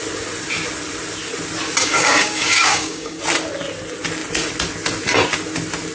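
Metal spatula scraping and clicking against a dosa griddle as a wheat parotta cooks on it. There is a scrape about one and a half to two and a half seconds in, then scattered sharp clicks, over a faint steady hum.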